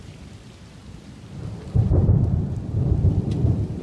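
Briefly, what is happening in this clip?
Hail and heavy rain falling steadily, a constant hiss.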